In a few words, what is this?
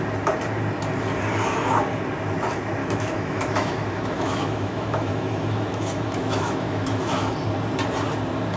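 spatula scraping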